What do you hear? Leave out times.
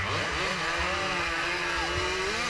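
An 80 cc racing motorcycle engine running hard, heard from on board.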